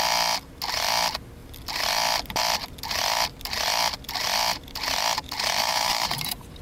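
Electric sewing machine stitching in short start-stop runs, about nine runs of under a second each with brief pauses between, sewing bias-tape binding over a seam allowance.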